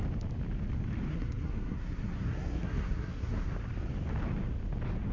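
Wind buffeting the microphone of a camera mounted outside a moving car, a loud, steady rumble, with the hiss of rain and tyres on the wet road.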